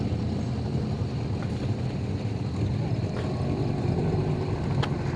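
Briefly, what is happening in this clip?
Boat engine running steadily, a low hum.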